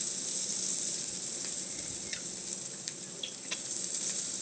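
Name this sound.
frying pancakes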